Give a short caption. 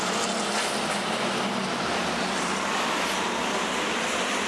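A pack of speedway stock cars racing round the oval together, many engines running at once with their pitch rising and falling as the cars accelerate down the straights and lift for the bends.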